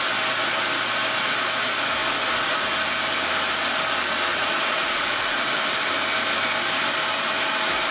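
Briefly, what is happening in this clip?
RevAir reverse-air hair dryer running steadily. Its base unit pulls air through the hose and wand, drawing a section of hair inside to stretch and dry it. The sound is a constant rush of air with a steady motor whine over it.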